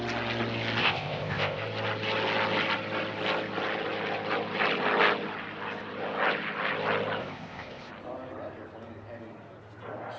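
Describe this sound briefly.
Propeller-driven WWII fighter's V-12 piston engine running through aerobatic manoeuvres overhead.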